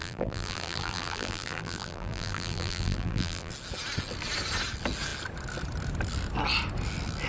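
Spinning reel being cranked against a hooked redfish, its gears and handle giving small irregular clicks, over steady low wind noise on the microphone.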